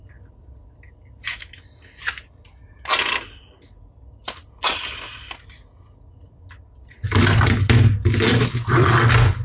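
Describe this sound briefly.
Hard plastic toy parts clicking and knocking as a transforming robot toy is handled: a few scattered clicks.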